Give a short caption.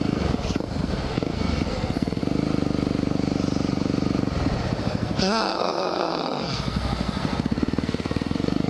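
2010 Yamaha WR250R's single-cylinder engine running under way.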